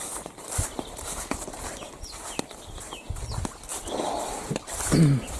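Footsteps of a person walking across a grassy yard: soft, irregular thuds with a few louder knocks.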